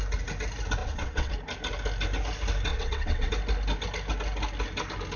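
Boat engine running steadily, a low even rumble as the boat moves along.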